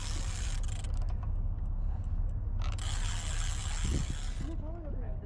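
Spinning fishing reel whirring in two long stretches of about a second and a half each, with a hooked fish on the line. A steady low rumble of wind on the microphone runs underneath.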